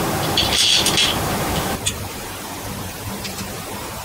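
A few light clicks and rattles, loudest about a second in, as the plastic part cooling fan is handled and fitted back onto a Prusa MK3S extruder. Near silence for the second half.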